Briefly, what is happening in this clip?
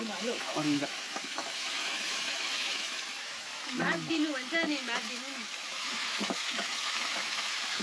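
A steady sizzling hiss throughout.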